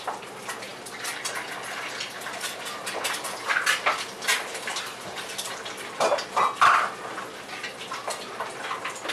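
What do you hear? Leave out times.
Two cats wrestling on carpet: irregular scuffling, scratching and clicking throughout, with a few short louder sounds.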